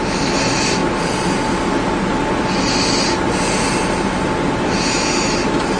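A person breathing through the nose close to the microphone: three short hissy breaths about two seconds apart, over a steady whine and room noise.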